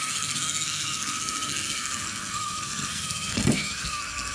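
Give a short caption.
Small electric gear motor of a metal mini tracked tractor running with a steady whine, its tracks clicking over a wooden dowel ramp and popsicle-stick bridge.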